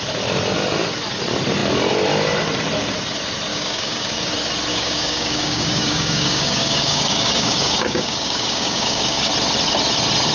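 Mazda BT-50's 2.5-litre four-cylinder diesel engine idling steadily. Two sharp clicks come in the second half.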